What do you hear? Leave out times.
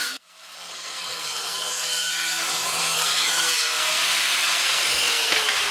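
Angle grinder with a cutting disc working square steel tubing.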